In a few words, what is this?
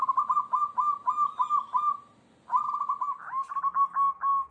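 dove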